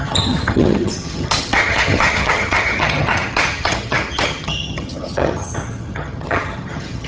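Table tennis ball: a sharp hit right at the start, then a run of quick, evenly spaced ball bounces, about four a second for some three seconds, and a few scattered clicks after.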